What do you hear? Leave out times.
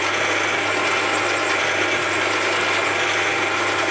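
Milling machine spindle running, a twist drill cutting a blind tapping hole into a steel bar: a steady mechanical whine and hum. The hole is being drilled deeper than the thread needs, to give the tap room.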